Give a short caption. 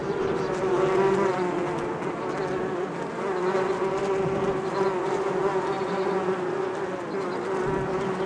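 Many bees buzzing at a large hive: a dense, continuous drone of overlapping wingbeat pitches that waver as individual bees fly close past.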